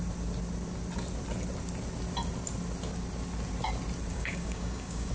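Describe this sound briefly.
Hot oil sizzling in a frying pan with mustard seeds, dried red chillies and garlic, with scattered small pops and clicks.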